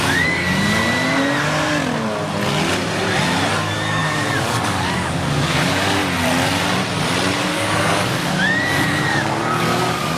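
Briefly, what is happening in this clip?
Several compact demolition-derby cars revving their engines hard and unevenly, the pitches rising and falling over each other as they accelerate and ram around a mud pit.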